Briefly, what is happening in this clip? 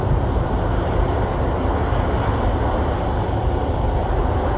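Jet airliner's engines slowly starting up, heard from afar as a steady rumble.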